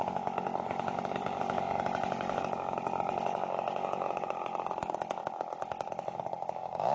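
Homemade two-stroke chainsaw built on the Stihl 070 pattern running hard and cutting into a felled sengon log, with a quick rise and fall in engine pitch near the end.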